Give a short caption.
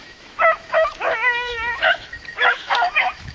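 Beagles baying as they run a rabbit's scent trail.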